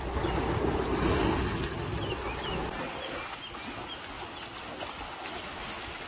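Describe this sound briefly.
Water sloshing and splashing as elephants wade and bathe in a dam.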